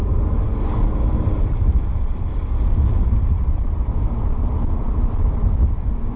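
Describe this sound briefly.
Alfa Romeo 156 JTS's four-cylinder petrol engine and road noise heard from inside the cabin while driving, a heavy low rumble.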